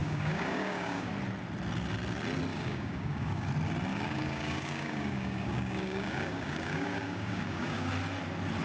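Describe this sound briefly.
Monster truck engines revving hard and loud, the pitch climbing and dropping over and over as the truck throttles through its turns, over a constant dense roar.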